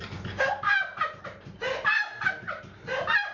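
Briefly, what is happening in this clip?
A group of young men laughing hard.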